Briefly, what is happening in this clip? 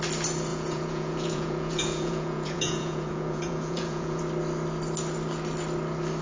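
Eating at a table: scattered small clicks and clinks of a fork against a plate and mouth sounds of chewing, over a steady hum.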